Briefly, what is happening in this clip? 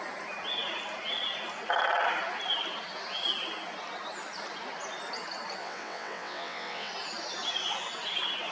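Small birds chirping and calling in the background.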